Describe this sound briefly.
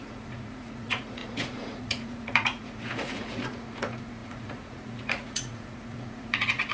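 Small metal hand tools, a wrench and a hex key, clicking and clinking against a motorcycle hand guard's metal bracket and bolts, with a few short runs of rapid clicks as bolts are turned. A steady low hum runs underneath.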